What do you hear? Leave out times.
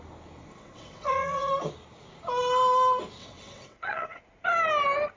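Silver tabby American Shorthair cat meowing over and over in a high, baby-like voice, crying for its absent owner.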